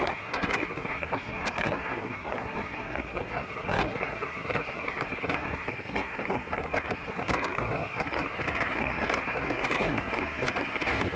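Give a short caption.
Derbi Terra Adventure 125 motorcycle's single-cylinder engine running under way, with heavy wind buffeting on the camera microphone.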